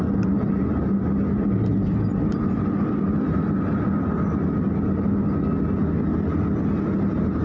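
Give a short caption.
Steady road and engine noise of a car travelling at highway speed, heard from inside the cabin.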